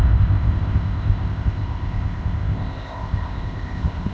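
BNSF diesel locomotives approaching at speed with a steady low rumble. A faint high whine drifts slightly down in pitch partway through.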